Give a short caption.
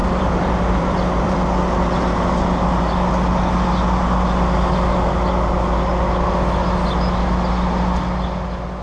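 Idling vehicle engine: a steady low rumble with a constant hum.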